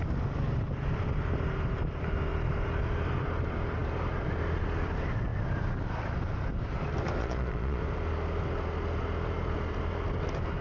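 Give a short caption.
Motor scooter engine running steadily while riding along, a continuous low hum with wind and road noise over it.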